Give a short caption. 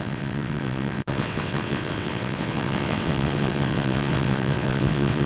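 Coal train's loaded or empty gondola cars rolling past: a steady rumble of steel wheels on the rails with clickety-clack over the rail joints.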